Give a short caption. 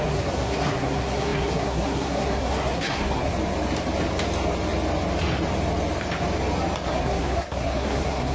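Kitchen machinery running with a steady low drone, with a few short metallic knocks from pots and utensils being handled.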